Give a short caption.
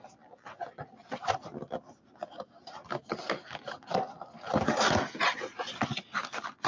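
A cardboard trading-card blaster box being opened and handled by hand.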